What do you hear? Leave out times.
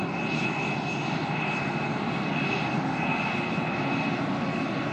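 Saab JAS 39C Gripen's single Volvo RM12 turbofan running at low power as the fighter taxis.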